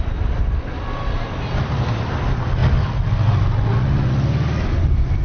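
Cars driving past one after another on a road, tyre noise and engine hum. A low engine hum builds through the middle and fades about five seconds in as a car goes by.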